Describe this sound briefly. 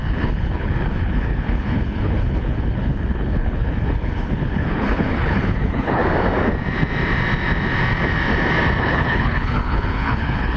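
Sport motorcycle engine running under way, heard with heavy wind rush on the microphone; the engine pitch rises and falls a few times as the bike works the bends.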